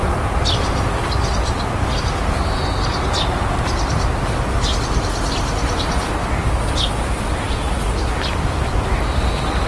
Звуки птиц, велосипедист, атмосферные звуки
Запись ZoomH2n